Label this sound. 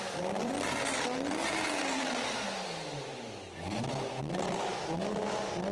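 car engine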